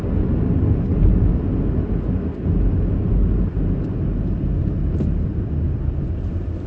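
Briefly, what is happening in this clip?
Steady low road and engine rumble of a car being driven, heard from inside its cabin.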